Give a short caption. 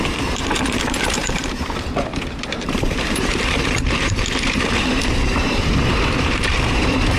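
Mountain bike rolling over a dirt and rock trail: a steady rumble from the tyres with frequent rattling and clicking from the bike.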